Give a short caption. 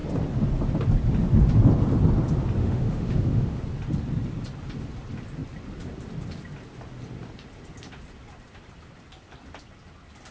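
Rain falling with rolling thunder.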